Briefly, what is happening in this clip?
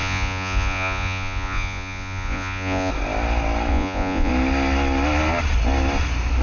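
KTM 300 two-stroke dirt bike engine heard on board, its revs rising and falling constantly as it is throttled on and off, over a heavy low rumble.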